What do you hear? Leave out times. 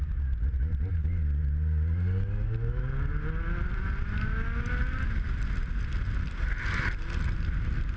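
Kawasaki Z750's inline-four engine running under way, its revs climbing and dropping several times as the motorcycle accelerates and slows.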